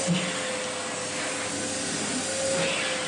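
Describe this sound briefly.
Vacuum cleaner running steadily with its metal wand held against a cat's fur: an even suction hiss with a steady tone that wavers slightly as the wand moves.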